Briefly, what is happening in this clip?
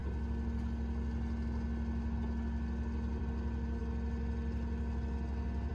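Leach Sanicruiser rear-loader garbage truck running steadily while a container is held tipped over the hopper. Its hum carries several steady whining tones that shift to new pitches a few times, with a few metallic clanks.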